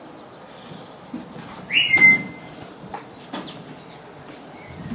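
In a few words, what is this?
whistle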